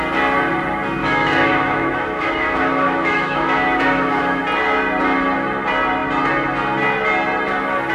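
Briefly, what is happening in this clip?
Church bells swinging and ringing together in a continuous peal, their strokes overlapping densely. The peal's five bells are tuned to D-flat, E-flat, G-flat, A-flat and B-flat.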